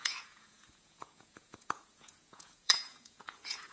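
Metal spoon stirring a thick fenugreek-and-honey paste in a small cup, clinking and scraping against the cup's sides in irregular light clicks, the loudest about three seconds in.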